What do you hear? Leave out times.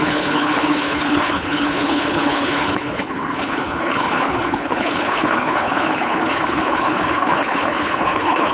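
Small rail cart (trolley) running along railway tracks: a steady mechanical rumble of wheels on the steel rails with a constant hum of several tones.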